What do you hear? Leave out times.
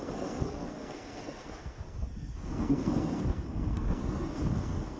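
Wind rushing over the microphone of a rider-worn camera while a snowboard slides over packed snow.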